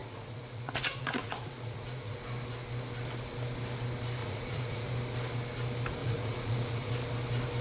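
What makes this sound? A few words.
air gun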